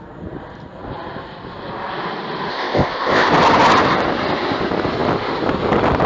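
Jet engines of four Blue Angels F/A-18 Super Hornets flying a formation pass. The roar swells from a distant rumble, is loudest about halfway through, and stays loud as the jets go by.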